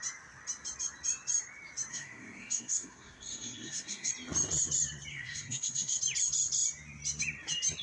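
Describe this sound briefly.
Small songbirds chirping and trilling, with many short high calls in quick series and brief pauses between bouts. A faint low hum comes and goes underneath.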